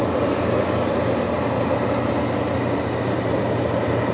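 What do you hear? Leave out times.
Steady mechanical background rumble with a constant low hum, unchanging throughout.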